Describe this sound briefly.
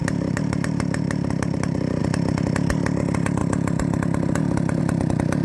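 Vintage Stihl 075 AV 111 cc single-cylinder two-stroke chainsaw idling steadily.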